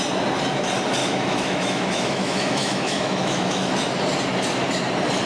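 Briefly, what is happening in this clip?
New York City Subway R142-series express train running past the platform at speed.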